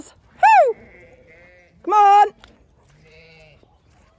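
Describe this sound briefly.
A shepherd calling her flock of ewes in from the field: three loud, drawn-out calls.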